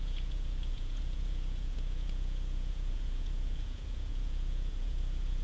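A steady low hum, unchanging, with a few faint light ticks scattered over it.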